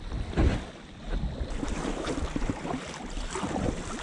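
Water splashing and lapping around a kayak, with wind buffeting the microphone. A dull knock comes about half a second in.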